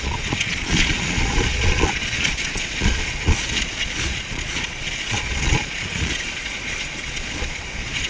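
Dog sled runners hissing over packed snow while huskies pull the sled, with irregular low knocks as the sled jolts along the trail.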